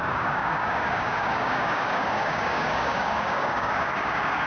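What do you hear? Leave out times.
A passing car's road noise.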